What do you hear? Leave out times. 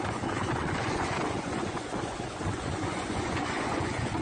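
Wind buffeting the microphone of a moving motorcycle, with its engine and road noise underneath.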